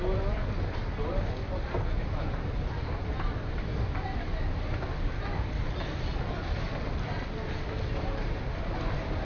Shandao Temple Station, Taipei - Soundwalk
from Shandao Temple Station, to Taipei Main Station, Sony PCM D50 + Soundman OKM II, Best with Headphone( SoundMap20130616- 6)
台北市 (Taipei City), 中華民國, June 2013